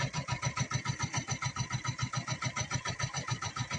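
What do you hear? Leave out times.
Engine aboard an outrigger fishing boat running steadily with a fast, even chugging.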